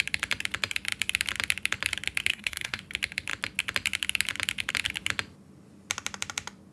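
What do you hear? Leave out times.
Fast, continuous typing on a Mode Envoy 65% mechanical keyboard with Keebzncables Ice Kachang tactile switches, a POM plate, a polycarbonate case, no foam and GMK Blot keycaps: a dense run of key clacks.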